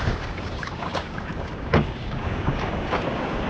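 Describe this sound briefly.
Ocean water rushing and splashing around a one-person outrigger canoe as it is paddled, with wind buffeting the microphone. A handful of sharper hits stand out from the steady wash.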